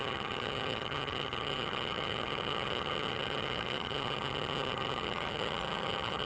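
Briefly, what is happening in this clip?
AJS 650 CSR parallel-twin motorcycle engine running steadily at cruising speed under way, heard from on board with wind noise, its pitch easing up and down only slightly.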